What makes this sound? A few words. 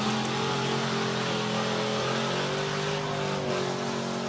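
truck engine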